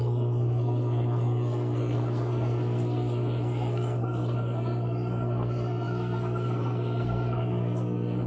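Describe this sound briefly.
Panda XPB45 twin-tub washing machine running: a steady motor hum with water moving in the tub.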